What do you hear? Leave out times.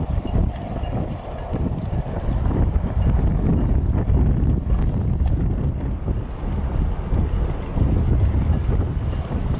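Wind buffeting the microphone beside open water.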